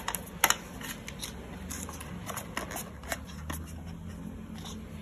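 Phone box and packaging being handled: a few light clicks and rustles, the sharpest within the first second, over a steady low hum.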